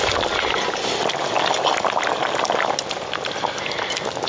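Fish curry bubbling at a boil in a pot over a wood fire, with many small pops and ticks, as fried fish pieces are slid in off a metal spatula.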